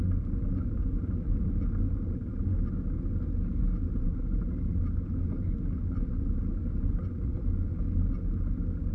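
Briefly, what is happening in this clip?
Steady low rumble of wind buffeting and road noise on a bicycle-mounted action camera's microphone while riding.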